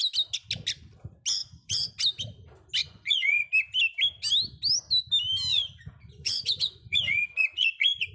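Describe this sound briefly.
Male Oriental magpie-robin singing almost nonstop: loud, rapid phrases of varied whistles, trills and clicks, broken only by a few short pauses.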